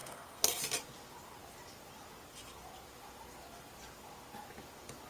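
Handling noise as an LED backlight strip is set into an LCD panel's reflector channel: a short scraping rustle about half a second in, then only faint small ticks and taps.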